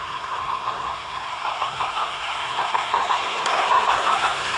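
Battery-powered Takara Tomy Plarail toy train running on plastic track: a small motor whirring and wheels rattling. It grows louder from about three seconds in as a train comes closer.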